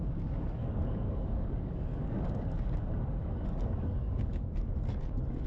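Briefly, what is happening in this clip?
Wind rushing over a handlebar-mounted GoPro Hero 11's microphone on a moving bicycle, with steady tyre and road noise and scattered short knocks from bumps in the road.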